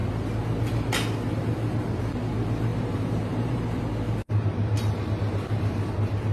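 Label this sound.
octopus handling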